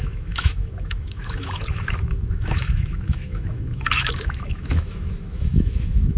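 Kayak paddle blades dipping and splashing in calm water, a stroke roughly once a second, over a steady low rumble.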